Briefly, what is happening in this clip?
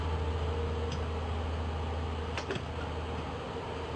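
Steady low hum of an idling ambulance and its patient-compartment air conditioning.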